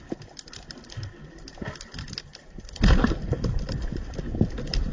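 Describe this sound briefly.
Underwater crackle of sharp clicks.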